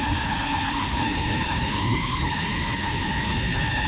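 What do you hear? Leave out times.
FPV cinewhoop drone's brushless motors and propellers whining steadily in flight.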